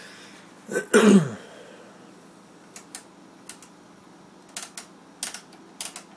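Tektronix 465B oscilloscope's front-panel rotary switch knobs clicking through their detents as they are turned, about ten sharp clicks from about three seconds in, several in quick pairs. A brief loud noise with a falling pitch comes about a second in.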